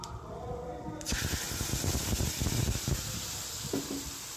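Kewra fruit pulp going into hot oil tempered with panch phoron and dried chilli in a kadai: a sudden loud sizzle starts about a second in and hisses on steadily.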